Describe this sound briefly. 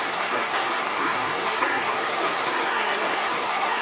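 Steady background hiss with a faint hum, unchanging.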